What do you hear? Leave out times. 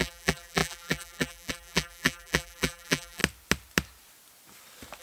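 A tent peg being hammered into frozen ground.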